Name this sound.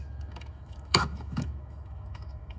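plastic parts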